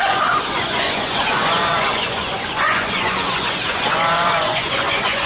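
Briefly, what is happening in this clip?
Chickens clucking and calling over and over.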